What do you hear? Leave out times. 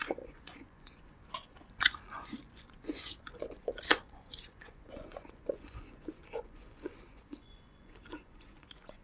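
Close-miked chewing and biting of roasted pigeon meat.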